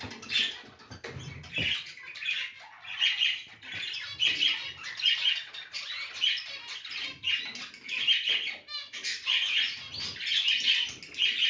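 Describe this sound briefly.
Domestic canary singing, long high-pitched runs of rapid trills and rolls.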